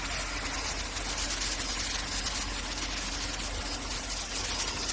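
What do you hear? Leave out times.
Steady din of factory machinery: a low hum under a dense, even clatter that does not change.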